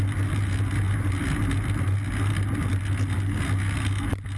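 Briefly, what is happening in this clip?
Steady, loud rumble of wind and road vibration picked up by a seat-mounted action camera on a moving bicycle, with a few brief knocks.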